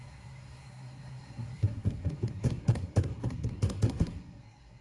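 A quick, uneven run of sharp metal knocks and clacks lasting about two and a half seconds, from a puller clamped on a windscreen wiper arm being worked against the arm's seized spindle mount. The arm has not been off for years. A low steady hum comes before the knocks.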